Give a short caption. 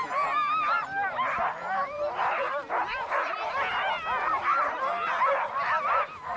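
A team of harnessed sled dogs barking and yelping all at once, many overlapping calls rising and falling without a break: the excited clamor of sled dogs eager to run.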